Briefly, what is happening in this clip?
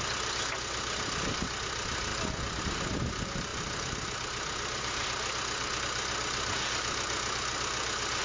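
Steady low mechanical hum, like an engine idling.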